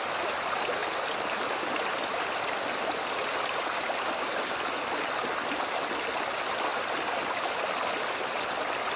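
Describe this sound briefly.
Shallow, rocky stream flowing over stones: a steady, even rush of water.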